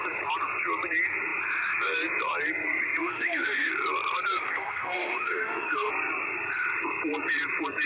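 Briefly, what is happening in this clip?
A distant amateur station's voice received in upper sideband over the QO-100 satellite, played through the ICOM IC-705's speaker: narrow, radio-filtered speech over a steady hiss.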